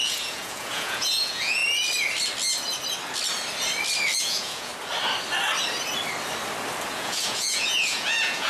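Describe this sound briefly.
Parrots and cockatoos in an aviary calling.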